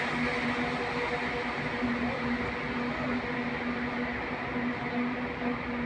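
Steady engine and tyre noise heard from inside a car driving through a road tunnel: an even rumble with a constant low hum.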